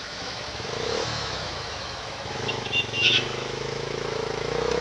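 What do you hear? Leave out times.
Motorcycle riding in traffic, its engine note coming and going and shifting in pitch with the throttle over a steady road and wind noise.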